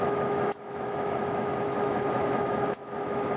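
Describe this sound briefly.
New England Central end-cab diesel switcher locomotive 2340 running past slowly at close range, its engine running steadily.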